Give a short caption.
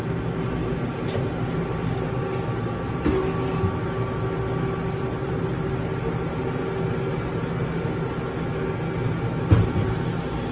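Okuma MA50HB horizontal machining center running while its rotary table turns the tombstone fixture.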